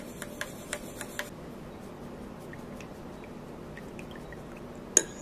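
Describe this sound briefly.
Paintbrush rinsed in a small glass bowl of water: a quick run of light clinks against the glass.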